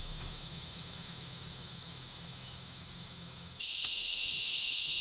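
Steady high-pitched chorus of calling insects; a second, lower-pitched insect chorus joins about four seconds in, with a single faint click just after.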